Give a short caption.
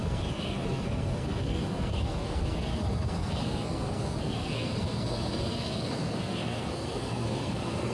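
Gentle breaths blowing into a smouldering tinder bundle to coax a friction-fire coal into flame.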